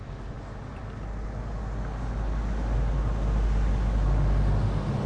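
A motor vehicle's engine and road noise, growing steadily louder over several seconds as it comes closer.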